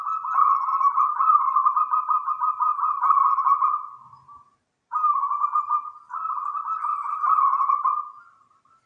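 Local zebra dove (perkutut) cooing in two long rolling bouts of rapid, closely packed notes, the second starting after a short break about five seconds in.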